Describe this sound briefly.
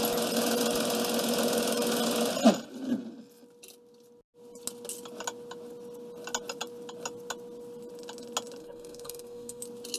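Vintage Bertram metal lathe running with a steel workpiece in the chuck.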